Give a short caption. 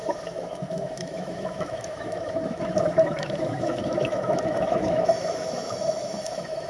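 Scuba regulator breathing underwater.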